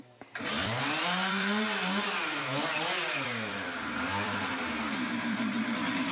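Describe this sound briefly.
Two-stroke chainsaw revved up and down several times, with a few short blips before that.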